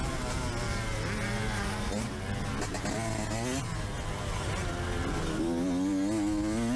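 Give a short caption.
Yamaha YZ125 two-stroke single-cylinder engine being ridden hard, its pitch repeatedly climbing and dropping with throttle and gear changes.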